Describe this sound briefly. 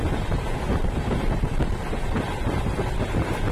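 Steady rush of wind and running noise from aboard the 12274 Howrah Duronto Express travelling at speed, with wind buffeting the microphone.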